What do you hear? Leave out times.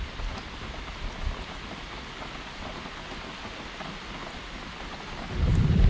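Steady rain hiss.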